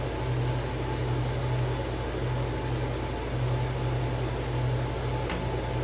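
Laser cutting machine running a cut: a steady fan-like hiss of air with a low hum underneath that drops away briefly a few times.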